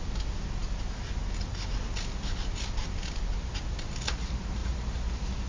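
Small sharp embroidery scissors snipping through fabric backed with paper-backed fusible web: a run of short, quick snips, thickest between about one and a half and four and a half seconds in.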